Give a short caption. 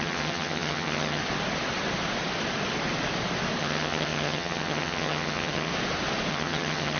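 Waterfall: a steady, even rush of falling water with no distinct splashes or breaks.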